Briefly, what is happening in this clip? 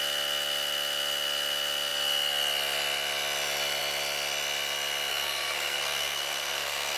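Auxito AJ01 portable air compressor switching on and running steadily as it inflates a car tire from about 18 psi: a constant motor-and-pump hum with a high, steady whine over it.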